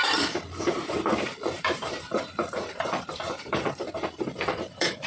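A spoon stirring, scraping and knocking inside a pressure cooker, about two clinks a second, with a louder scrape at the start.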